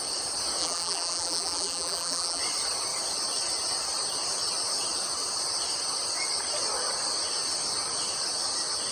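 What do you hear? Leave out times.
Steady, high-pitched chorus of forest insects droning without a break.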